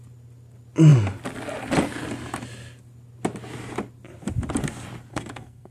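Handling noise: rustling, then a string of light clicks and knocks, over a faint steady low hum.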